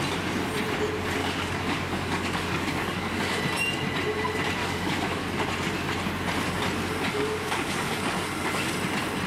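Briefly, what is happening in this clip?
Electric multiple-unit train running past, its wheels clicking over rail joints and points, with a steady low hum.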